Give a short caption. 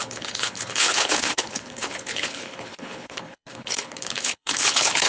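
Foil trading-card pack wrapper crinkling and tearing in repeated bursts as it is opened and handled by hand, with a faint steady hum beneath.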